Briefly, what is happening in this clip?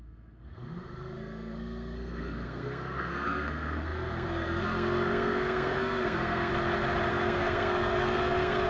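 A donk drag car's engine at full throttle, heard from a camera mounted on the car's body.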